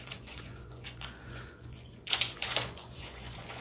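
Cat licking and chewing at catnip on the carpet: faint crackly clicks and crinkles, with a louder burst of them a little past halfway.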